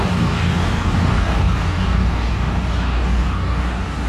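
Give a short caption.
Road traffic passing in the street.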